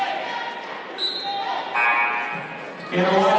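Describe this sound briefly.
Basketball dribbled and bouncing on a hardwood gym court during play, with crowd voices echoing in a large gym.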